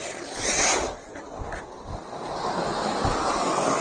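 Anar (flower-pot) firework fountain spraying sparks with a rushing hiss: a louder surge as it catches in the first second, then a steady hiss that builds gradually.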